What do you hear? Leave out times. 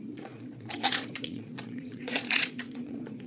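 Bare hands squeezing and kneading soaked Lervia milk soap in a basin of thick lather.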